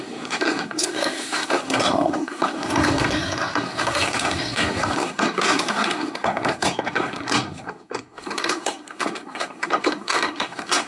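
Irregular sharp plastic clicks and taps from a Toshiba e-Studio copier's bypass feed roller assembly as it is worked back into its mounting in the bypass tray and pressed to snap in.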